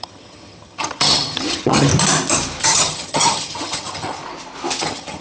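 A hard plastic light-up ball clattering and knocking on a stone floor as a dog paws and chases it. The clatter starts about a second in, is busiest for the next two seconds, then thins to lighter knocks.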